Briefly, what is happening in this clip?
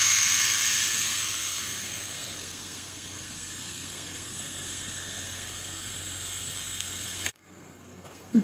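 Electric tattoo machine running on the skin, a steady high buzz that swells louder mid-way and fades back.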